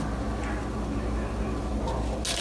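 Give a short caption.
Crinkly rustling from handling shredded mozzarella as it is grabbed and sprinkled by hand over bread in a metal pan, in two bursts.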